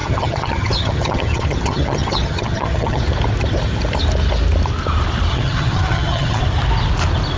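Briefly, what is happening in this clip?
A dog lapping from a small plastic cup.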